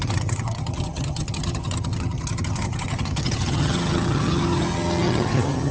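Drag-race Fox-body Mustang's engine running with a loud, choppy low note, then revving up with a rising pitch about three and a half seconds in as the rear tire spins in a smoky burnout.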